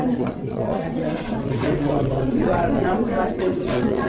Pub U kruhu evening: Palackého street